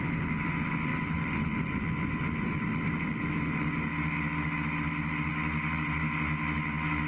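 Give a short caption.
Tricopter's electric motors and propellers buzzing steadily, picked up by a camera mounted on the craft.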